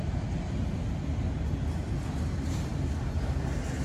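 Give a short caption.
Freight cars (boxcars and autoracks) rolling past at speed: a loud, steady rumble of steel wheels on rail with clicks and clanks from the rail joints.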